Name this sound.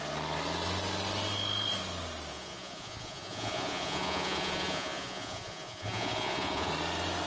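SUV engine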